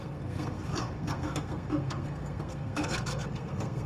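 Nut driver loosening the mounting screw of a furnace hot surface igniter: a scatter of small irregular metallic clicks and light scrapes, over a low steady hum.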